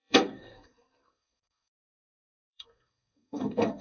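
A single sharp knock against the car door about a third of a second in, then near silence. Near the end a fingers-on-metal scraping and rubbing starts as a hand works grease into the window track inside the door.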